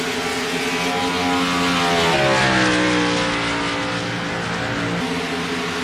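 Racing car engine running at steady revs; its pitch glides down about two and a half seconds in and shifts again about five seconds in.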